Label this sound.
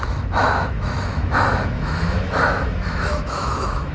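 breathing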